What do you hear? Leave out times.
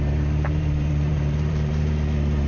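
Honda CB650R's inline-four engine pulling at low speed.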